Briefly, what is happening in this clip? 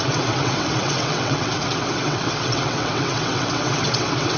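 Ambient crackling wood-fire sound: a steady hiss with scattered sharp pops.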